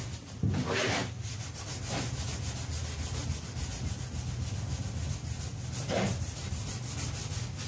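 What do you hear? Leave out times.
Steady hand rubbing and scrubbing at the golf cart's fender and plastic-sheeted tire.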